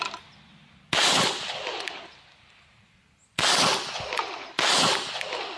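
Kahr CW9 9mm pistol fired four times, shots spaced a second or two apart, each ringing out for about a second afterwards. The last two shots come closest together.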